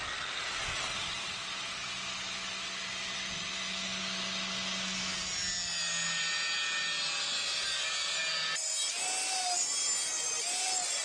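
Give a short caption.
Angle grinder with a cut-off wheel, its motor running at a steady pitch.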